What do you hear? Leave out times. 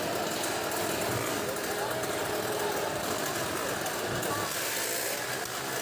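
Several motorcycle engines running steadily in a well-of-death drum, under a crowd's voices.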